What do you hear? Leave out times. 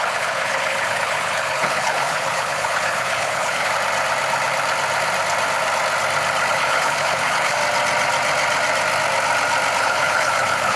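Front-loader tractor's diesel engine running steadily while it pushes chopped corn on a silage pile.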